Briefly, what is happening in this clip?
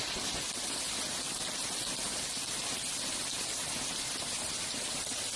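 Heavy rain pouring down steadily, spattering on wet concrete steps with water running over them.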